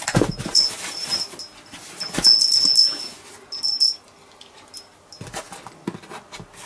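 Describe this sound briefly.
Scissors scraping and snipping at packing tape on a cardboard box while the box is handled: irregular scratches and clicks that come in uneven bursts with short pauses.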